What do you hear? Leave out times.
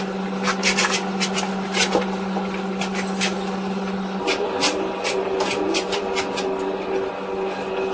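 String mop being worked over a floor.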